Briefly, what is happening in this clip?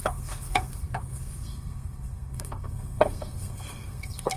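Metal clinking and knocking as a truck clutch booster and its mounting bracket are handled and offered up to the chassis: about eight sharp clinks spread out.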